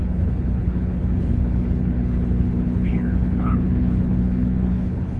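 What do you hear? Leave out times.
Car interior while driving: a steady low rumble of road and engine noise with a constant drone.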